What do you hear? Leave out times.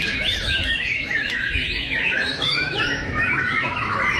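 White-rumped shamas singing continuously in contest cages: a loud, dense stream of varied whistles, trills and chattering notes with no pause.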